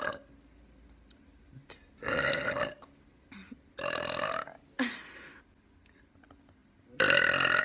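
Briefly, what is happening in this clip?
A woman belching over and over.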